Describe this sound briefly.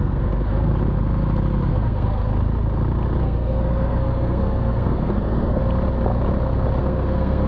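BMW R1200 GS Adventure boxer-twin engine running as the motorcycle rides a dirt trail, under a steady low wind rumble on the microphone.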